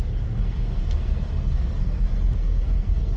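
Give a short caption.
Steady low rumble of a car's engine and tyres heard from inside the cabin while driving slowly through busy street traffic. Brief voices and short horn toots from the street sound over it.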